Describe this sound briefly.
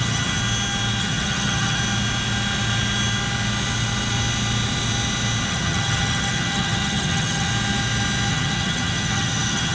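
Cabin noise inside a Boeing CH-47 Chinook tandem-rotor helicopter in flight: a loud, steady drone of engines and rotors with several high, steady whining tones over it.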